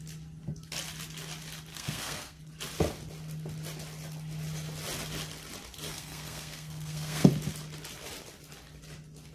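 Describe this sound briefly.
Clear plastic packaging crinkling and rustling as it is handled and unwrapped, with a few sharp clicks and knocks, over a steady low hum.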